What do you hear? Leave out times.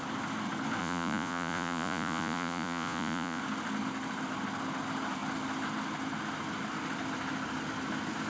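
New Holland CR7.90 combine harvester's diesel engine and threshing machinery running steadily while it cuts barley: a constant low hum with a broad whirr above it, holding even throughout.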